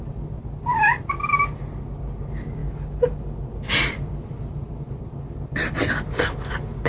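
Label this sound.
cat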